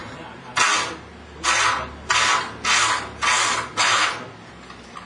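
A locksmith's power tool working on a door lock from outside, run in about six short bursts of half a second each.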